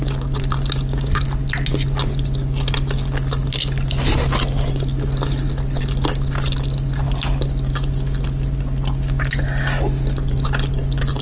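Close-up chewing and mouth sounds of someone eating a cheese-topped chicken breast, with scattered short clicks from a knife and fork cutting on the plate, over a steady low hum.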